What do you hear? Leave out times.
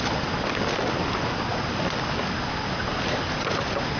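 Light knocks and clacks of a plastic basket being handled and set down on a slatted wooden platform.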